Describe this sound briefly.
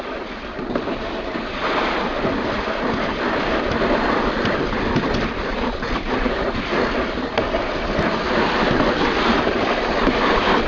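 Summer toboggan sled running down its trough track.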